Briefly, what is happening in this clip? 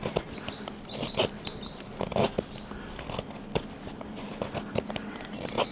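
Swiss Army knife blade whittling fresh wood, roughing out the shape of a wooden knife: irregular sharp clicks and scrapes as shavings are cut away. Small birds chirp in the background.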